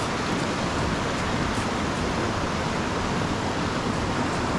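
Rushing water of a fast, rocky mountain stream: a steady, even hiss of current over rocks.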